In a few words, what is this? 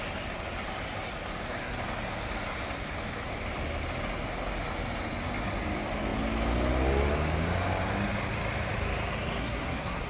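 siren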